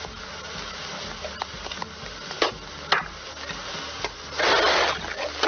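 Scattered light knocks and taps of spoons against a stainless steel pot of cooking mince over a steady hiss. About four and a half seconds in there is a short scrape, and quicker knocks follow as a wooden spoon starts stirring the meat.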